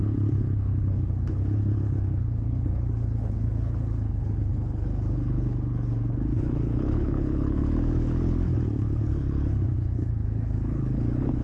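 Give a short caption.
Dirt bike engine running under way, its revs rising and falling with the throttle.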